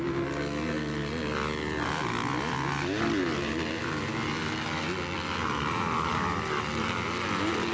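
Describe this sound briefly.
Several 250-class motocross dirt bike engines racing, revving up and dropping off again and again as riders shift and hit the throttle, their rising and falling pitches overlapping.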